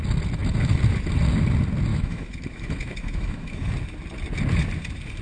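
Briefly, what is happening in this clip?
Strong wind buffeting the microphone with the sea rushing along a sailing yacht's hull, in gusts.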